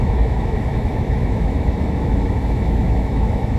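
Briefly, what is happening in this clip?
Car idling at a standstill, heard from inside the cabin as a steady low rumble.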